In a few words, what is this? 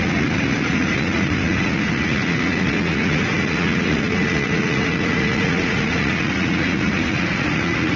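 sawmill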